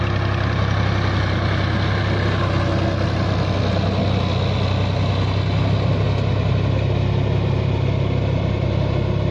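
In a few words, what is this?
tractor engine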